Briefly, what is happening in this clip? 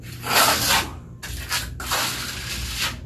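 Trowel spreading and scraping cement base coat across a wall.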